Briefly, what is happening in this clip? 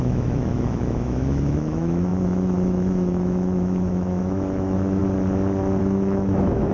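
GP123 petrol engine of a large radio-controlled Laser aerobatic model airplane, heard onboard, running at high throttle.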